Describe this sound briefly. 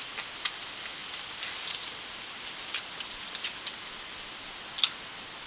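Badger eating: irregular sharp clicks and crunches of chewing over a steady hiss.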